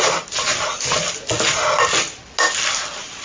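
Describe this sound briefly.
Wooden spoon stirring a wet rice, tomato and onion filling in a glass bowl: soft squelching and scraping against the glass.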